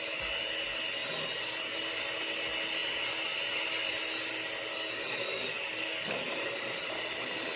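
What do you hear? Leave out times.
Electric hand mixer running at a steady speed, its beaters churning cake batter in a bowl.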